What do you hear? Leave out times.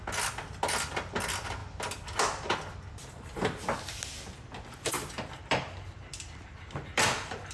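Irregular clicks, knocks and rattles of hands and a hand tool on an aftermarket cold air intake with a cone filter, as its tube and hose clamps are worked loose to pull it out of the engine bay.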